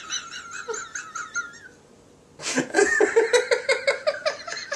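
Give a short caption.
A man laughing hard in three long fits of quick, repeated ha-ha pulses, with short quiet breaks between them.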